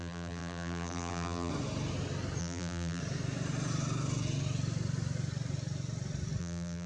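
A motor vehicle passing by: a low engine hum that grows louder to a peak about halfway through, then fades away.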